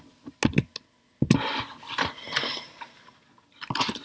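A scattering of sharp computer clicks, as lecture slides are clicked through on the computer, with faint handling noise between them and a small cluster of clicks near the end.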